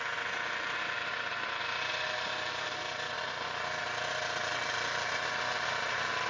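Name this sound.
snowmobile engine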